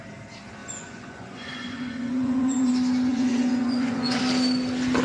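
A steady mechanical hum at one low pitch that comes in about one and a half seconds in and holds, like a nearby engine running.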